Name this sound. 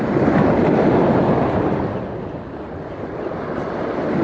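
ocean waves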